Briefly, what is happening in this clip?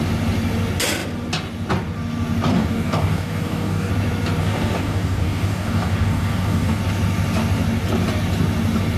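CAT 320C hydraulic excavator's diesel engine running steadily while the boom and bucket work.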